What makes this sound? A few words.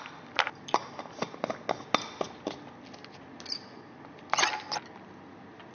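milk frother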